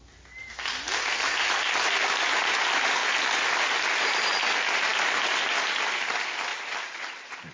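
Audience applauding, rising about half a second in and dying away near the end.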